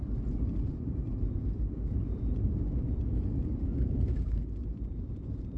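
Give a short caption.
Steady low rumble of a vehicle travelling along a road.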